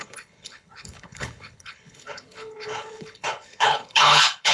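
Clicks and knocks as a wooden shed door is opened, then domestic geese honking: four loud, harsh honks in quick succession near the end. The keeper takes the calling as the geese protesting that their water is low.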